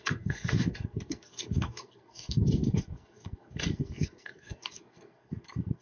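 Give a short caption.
Paper banknotes rustling and flicking in irregular bursts as hands count and sort them.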